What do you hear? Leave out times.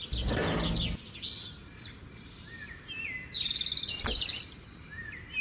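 Birds chirping in the background.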